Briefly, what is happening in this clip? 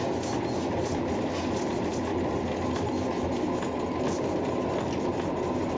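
Interior of a 1913 Oslo tram car running on rails.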